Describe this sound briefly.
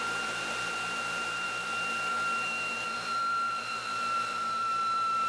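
Electric motors of a bench test rig, an EV drive motor coupled to a ReGen-X Quantum Motor, spinning steadily with a high whine over a low hum.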